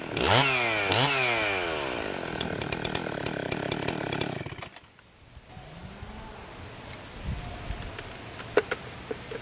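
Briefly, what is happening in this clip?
Husqvarna 266XP two-stroke chainsaw running at full throttle while cutting rounds off a log, its engine pitch dipping and recovering several times.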